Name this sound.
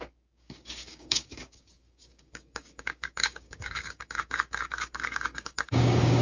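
paint stirring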